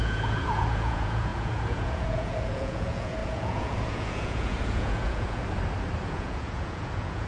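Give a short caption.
Emergency vehicle siren wailing.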